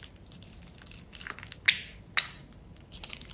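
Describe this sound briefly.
Plastic piping bag crinkling and squishing as a hand squeezes thick liquid out of it, in irregular crackly bursts.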